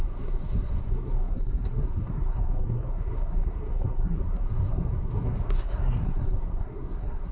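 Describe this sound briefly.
Steady low road and tyre rumble inside the cabin of a Tesla Model X electric SUV cruising at about 35 mph, with no engine note.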